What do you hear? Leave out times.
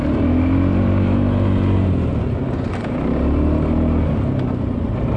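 ATV engine running hard on a trail ride, heard up close from the onboard camera. The throttle opens and eases off several times.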